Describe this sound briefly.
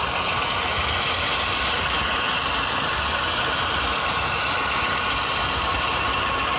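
HO-scale model diesel locomotive and freight cars rolling past on the track.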